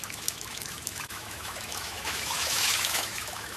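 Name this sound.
floodwater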